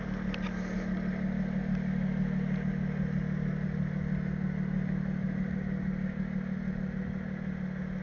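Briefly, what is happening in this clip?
Lotus Exige S V6's supercharged 3.5-litre V6 heard from inside the cabin, accelerating with its pitch climbing and falling back at each of several upshifts, over loud road and wind noise.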